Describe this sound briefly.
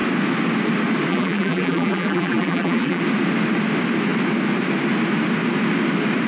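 Steady rushing of river water, even and unbroken.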